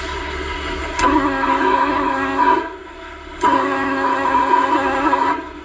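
Train horn fitted to a semi-truck day cab, sounded in two blasts of under two seconds each about a second apart. Each blast is a steady chord of several tones that starts and stops sharply, over a low steady hum.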